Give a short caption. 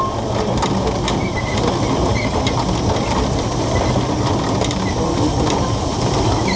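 Two-foot gauge steam locomotive under way, heard from its footplate: a loud, steady rumble of the running engine and wheels on the track.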